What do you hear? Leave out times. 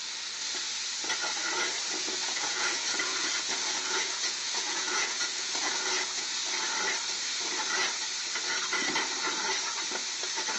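Chopped onions and garlic sizzling steadily in hot oil in a large metal pot.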